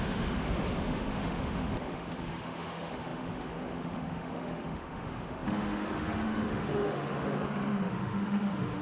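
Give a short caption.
Wind buffeting the microphone.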